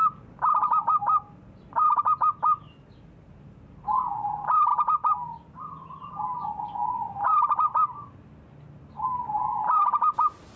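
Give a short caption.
Zebra dove (perkutut) cooing in repeated phrases of quick, rolling staccato notes, with short pauses between phrases.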